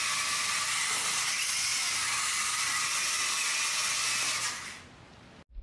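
VEX EDR robot's small electric drive motors and wheels running as it drives through a PID-controlled turn: a steady hiss with a faint whine. It fades out about five seconds in.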